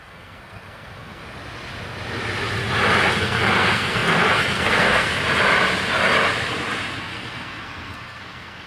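Bombardier Talent 2 electric multiple unit passing at speed over a level crossing: the sound builds up, is loudest for about four seconds with a rhythmic pulsing as its wheels go by, then fades away.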